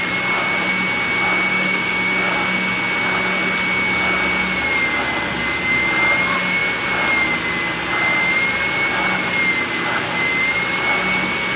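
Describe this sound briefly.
Benchtop spindle sander running with a shop vacuum drawing on its dust port, a steady high whine, while the edge of a steel knife blank is ground against the sanding sleeve. A faint regular pulse runs under the whine.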